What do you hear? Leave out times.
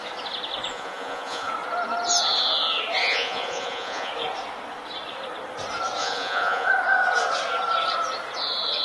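Birds calling.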